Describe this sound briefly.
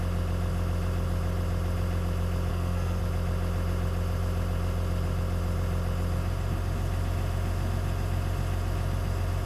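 Cat 315C L excavator's diesel engine idling steadily, heard from inside the cab with a deep, even hum.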